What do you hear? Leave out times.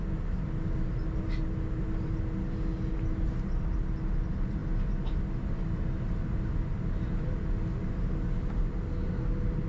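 Steady cabin noise inside a Boeing 787-9 airliner: a deep, even rumble with a few faint steady hums above it, holding level throughout.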